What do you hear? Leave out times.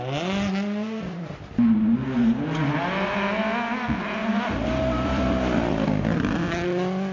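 Rally1 cars (Toyota GR Yaris and Ford Puma) with turbocharged four-cylinder engines accelerating hard out of corners, one after another. The engine note climbs and drops back again and again as the drivers shift up through the gears.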